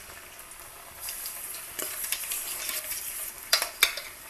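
Battered raw-banana pieces deep-frying in hot mustard oil in a kadhai, a steady sizzle that grows louder about a second in. Near the end come two sharp clicks of a utensil against the steel batter bowl.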